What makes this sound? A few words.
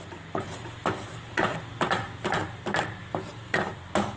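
spoon stirring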